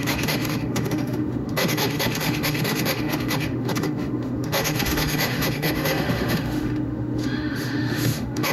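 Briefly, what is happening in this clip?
A coin scratching the coating off a paper scratch-off lottery ticket, many quick strokes in runs with short pauses between them.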